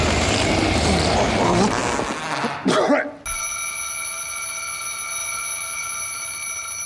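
Film soundtrack with a voice over it for about three seconds, then a mechanical alarm clock's bell ringing steadily without a break.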